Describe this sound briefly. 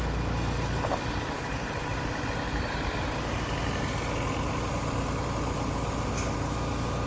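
Kubota DC-70 rice combine harvester's diesel engine running steadily.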